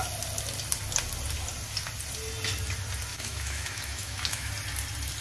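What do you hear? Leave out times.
Hot cooking oil sizzling and crackling in a nonstick frying pan as chopped garlic fries in it, with many small pops.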